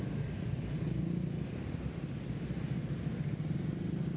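Motorcycle engine running close up as the bike rides on through slow traffic, getting louder right at the start as it moves off and then holding steady.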